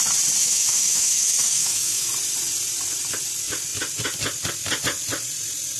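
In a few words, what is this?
knife chopping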